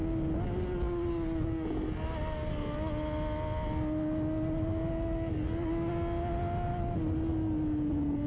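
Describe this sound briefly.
Honda CBR600RR's inline-four engine running at high revs under way, its pitch drifting slowly with the throttle and dipping briefly several times, over steady wind rush.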